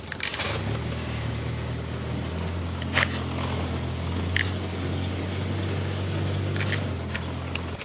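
Polaris Ranger side-by-side's engine running steadily as it drives along a rough trail, with scattered knocks and rattles from the body and cab. The engine sound cuts off near the end.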